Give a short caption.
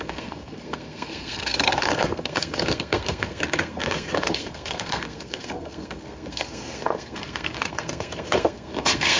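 Pages of a picture book being handled and turned.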